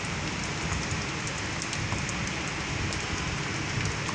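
Steady rain falling, with scattered sharp ticks of individual drops.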